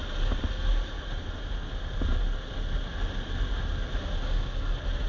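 Bajaj Pulsar RS200's single-cylinder engine running while the motorcycle is ridden along a road, heard as a steady low rumble, with wind buffeting the microphone.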